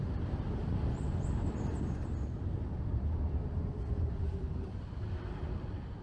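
Car driving on a wet road: a steady low rumble of engine and tyre noise.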